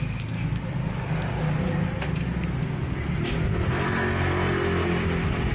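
A motor vehicle engine running steadily, swelling louder around three and a half to four and a half seconds in before easing off.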